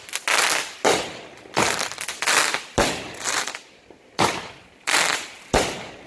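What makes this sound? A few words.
fireworks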